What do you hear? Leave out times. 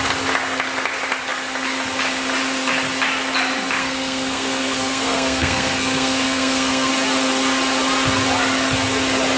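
Steady whirring machine drone with a constant low hum under it, the loudest sound throughout. Faint voices and a few dull low thumps sit beneath it.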